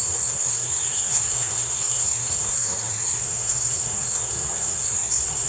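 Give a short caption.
Insect chorus: a steady high-pitched trill running without a break, with scattered faint clicks.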